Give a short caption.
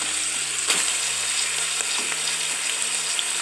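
Bacon, onion, garlic and sliced sausage sizzling in oil in an aluminium pressure cooker pan as raw chicken thighs are laid in.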